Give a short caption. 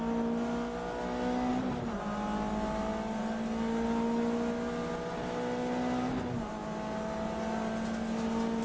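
Volkswagen Lupo race car's engine heard from inside the cabin while racing.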